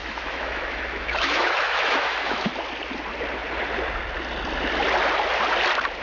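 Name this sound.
waves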